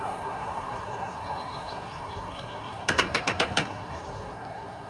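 The noise of a just-passed train fades away, with a small bird chirping. About two and a half seconds in, the level crossing gives a quick run of six sharp, evenly spaced metallic strikes as its barrier arms come fully upright.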